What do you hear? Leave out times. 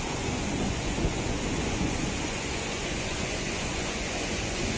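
A large waterfall in full monsoon flow and the river rushing below it: a loud, steady wash of water noise.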